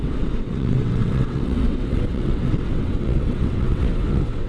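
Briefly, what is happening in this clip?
A Sinnis Akuma 125cc motorcycle engine running steadily at cruising speed, with wind rushing over the rider's microphone.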